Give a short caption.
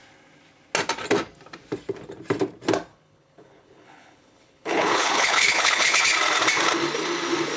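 Clatter of the stainless steel jug and containers being handled and set down.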